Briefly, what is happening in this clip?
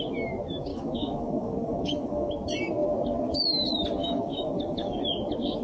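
Small finches calling and twittering: short, sharp falling chirps repeated many times throughout.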